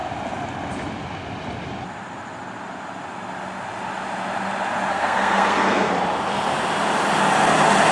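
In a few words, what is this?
siren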